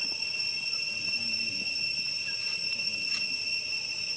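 Steady high-pitched drone of insects, unchanging in pitch and level, with a single sharp click about three seconds in.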